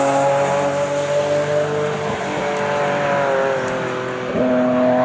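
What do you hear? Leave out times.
Engine-swapped BMW E30 at full throttle on a race track, its engine note dropping in pitch as it passes.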